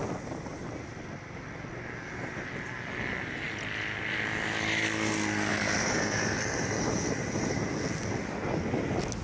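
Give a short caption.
Steady road and wind noise from riding along with the cyclists, with a motor vehicle passing by.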